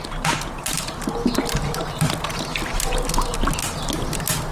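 Sunflower oil pouring and glugging from a plastic bottle into a kazan cauldron, with sharp crackles scattered through from the wood fire burning beneath it.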